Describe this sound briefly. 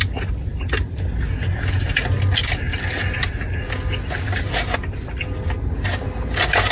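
Brown paper takeout bag rustling and crinkling as hands rummage in it and unwrap small packets: a run of irregular crinkles and clicks. A steady low rumble sits underneath.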